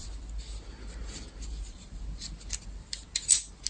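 Electrode quiver's toggle switch being squeezed in locking pliers: faint creaks and small clicks, then one sharp crack about three and a half seconds in as the switch's deteriorated plastic housing crushes.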